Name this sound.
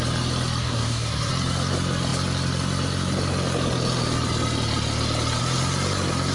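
car engine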